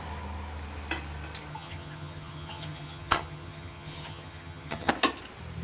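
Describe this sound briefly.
Mug and coffee carafe clinking and knocking on a kitchen counter as coffee is poured: a few sharp knocks.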